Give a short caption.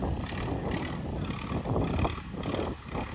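Long-tail river boat engines running, a loud drone that swells and falls as the boats pass.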